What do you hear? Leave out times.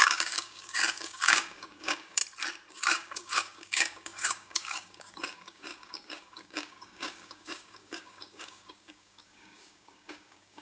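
Crisp roast pork crackling being crunched.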